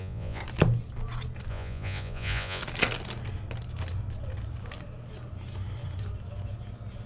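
Hands tearing open a trading-card pack, the wrapper crinkling loudest about two and a half seconds in, then cards being handled and slid apart, with a few sharp clicks.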